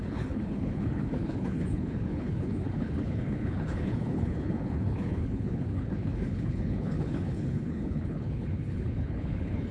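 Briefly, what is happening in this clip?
Loaded double-stack container well cars of a freight train rolling past at steady speed: a continuous rumble of steel wheels on the rails, with clicks over rail joints.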